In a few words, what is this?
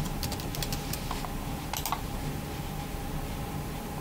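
computer keyboard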